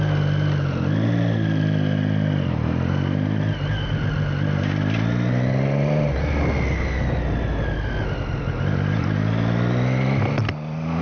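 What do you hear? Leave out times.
Motorcycle engine accelerating hard, its note climbing in short steps with drops between.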